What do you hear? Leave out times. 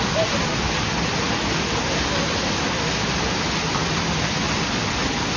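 Steady, even rush of falling water, like a waterfall in an indoor rainforest exhibit.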